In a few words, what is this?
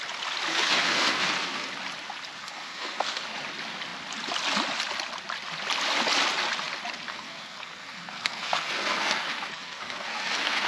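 waves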